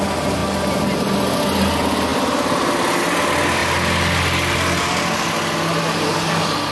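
Several classic cars rolling past slowly in a procession, their engines running at low revs.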